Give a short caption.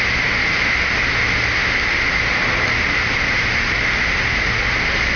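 Heavy rain falling on the platform and tracks: a steady, even hiss.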